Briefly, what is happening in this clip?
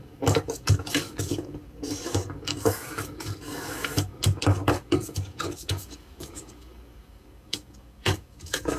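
A half sheet of A4 printer paper being folded and creased by hand: irregular rustling, crackles and short scrapes as the paper is handled and the folds are pressed down.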